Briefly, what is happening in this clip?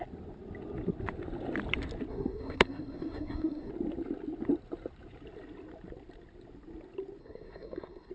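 Water heard through a camera held underwater: a steady muffled rushing.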